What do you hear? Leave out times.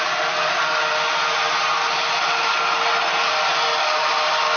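Electric drive motors and gearboxes of a remote-control Merkava model tank whirring with a steady whine.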